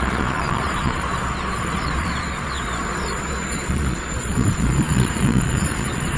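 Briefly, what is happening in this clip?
Outdoor ambience of birds chirping and a steady high insect whine over a faint low rumble from a distant Class 60 diesel locomotive hauling a freight train.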